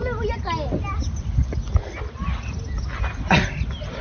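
A high voice talks or calls in the first second, then fainter voices over a steady low rumble, with one brief knock about three and a half seconds in.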